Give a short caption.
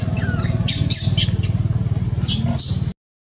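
A steady low engine hum, like a nearby motor idling.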